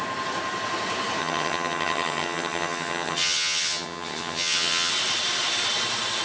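Tosaden street tram 604 running along its track, heard from inside the cab: a steady rumble of wheels and running gear with a faint steady whine. A high hiss comes in about three seconds in, breaks off briefly and returns.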